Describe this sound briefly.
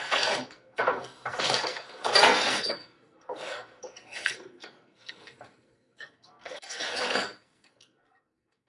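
Wooden floor loom in use: irregular clunks and clatters as the beater is swung against the cloth and the shafts shift for the next shed, with the shuttle passed through by hand in between.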